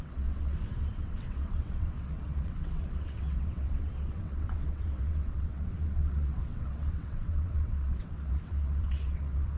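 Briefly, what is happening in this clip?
Outdoor riverbank ambience: a steady low rumble like wind on the microphone, with faint short bird-like chirps now and then and a faint high-pitched pulsing tone throughout.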